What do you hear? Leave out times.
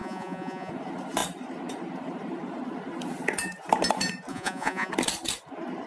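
Miniature metal toy pots, pans and plates clinking and clattering as they are picked up and set down among each other.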